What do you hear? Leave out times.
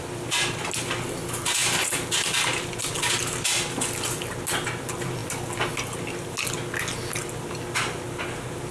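Close-up eating of bone-in chicken wings: biting and chewing meat off the bone.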